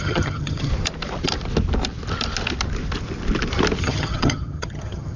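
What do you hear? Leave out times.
Wind buffeting the microphone, with scattered clicks and knocks from the spinning rod, reel and kayak deck as a hooked horseshoe crab is fought beside the kayak.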